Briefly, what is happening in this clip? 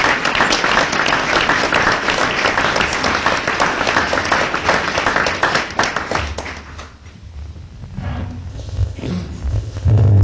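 Audience applauding.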